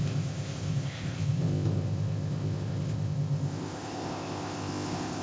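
Boat engine running under way, its pitch rising about three and a half seconds in as the throttle is opened, then running steady.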